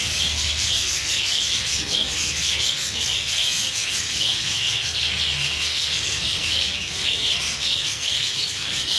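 Budgerigars chattering steadily as a small flock while pecking and rustling through a tray of sprouted seeds, a dense high twittering with fine pecking ticks throughout.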